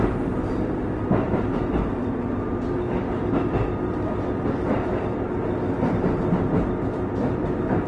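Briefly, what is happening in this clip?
KiHa 25 series diesel railcar running between stations: a steady engine and running noise, with occasional sharp clicks of the wheels over rail joints.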